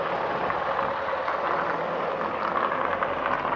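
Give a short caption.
Cars driving past at close range on a town street.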